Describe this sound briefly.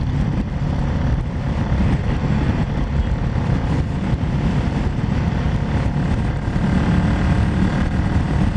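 Quad bike engine running steadily at road speed, with wind rushing over the helmet-mounted camera's microphone.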